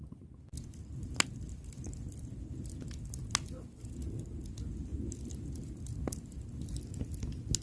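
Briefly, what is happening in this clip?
Wood campfire burning, crackling with scattered sharp pops.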